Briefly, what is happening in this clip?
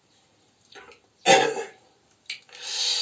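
A man clearing his throat and coughing in a few short separate bursts.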